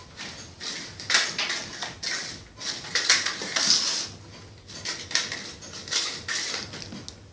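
Kittens' claws and paws skittering and scrabbling on a wooden floor as they chase and pounce: a flurry of quick scratchy clicks and scuffs, busiest in the middle.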